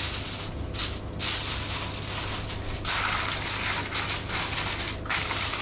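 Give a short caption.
Aluminium foil crinkling and crackling as it is pulled from the roll and pressed down over a glass baking dish, over a steady low hum.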